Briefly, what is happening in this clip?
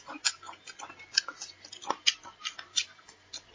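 Close-miked eating sounds from braised beef marrow bones: quick wet smacks and clicks of chewing and lips.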